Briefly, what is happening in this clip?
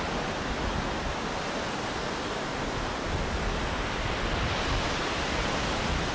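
Loud, steady roar of breaking surf mixed with wind on the microphone.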